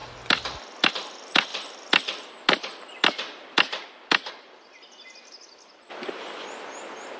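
Blade striking wood: nine sharp chopping strikes about half a second apart as the end of a wooden stick is cut off, stopping after about four seconds.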